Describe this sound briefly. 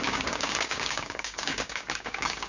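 Crinkling of a foil-lined plastic bag of frozen cocktail sausages being cut open and handled, with a dense run of fast rustles and small clicks.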